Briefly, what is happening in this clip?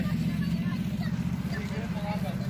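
Engines of cars held up in a road blockade idling, a steady low hum, with people talking and a laugh over it.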